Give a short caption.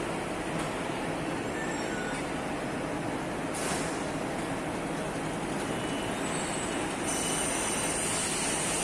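Gypsum board production line running: roller conveyors and their drive motors give a steady, loud mechanical rumble, with a high-pitched whine that comes and goes several times.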